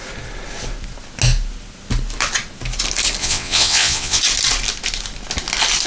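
A foil trading-card pack wrapper being torn open and crinkled in the hands, faint, with dense quick crackles that build through the second half. One sharp tap comes about one and a half seconds in.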